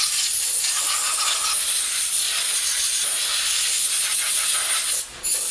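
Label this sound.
milling machine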